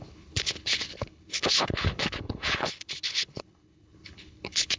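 Footsteps scuffing and crunching on gritty tarmac close to the microphone, an uneven run of scrapes loudest about one and a half seconds in, pausing near the middle, then two more steps near the end.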